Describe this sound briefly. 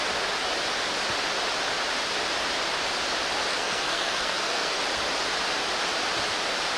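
Waterfall rushing, a steady even hiss of falling water.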